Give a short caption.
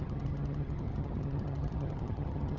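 Steady road noise of a car being driven, heard from inside the cabin: a low engine hum and tyre noise on asphalt, holding level throughout.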